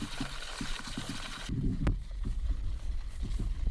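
Low, steady rumble of wind and handling noise on the microphone, with a single sharp click about two seconds in.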